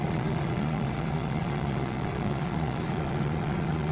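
Concrete mixer truck's diesel engine running steadily at a constant pitch while the truck discharges concrete down its chute.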